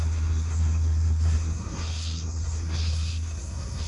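Insects chirping at dusk in short, high chirps about once a second, over a steady low rumble.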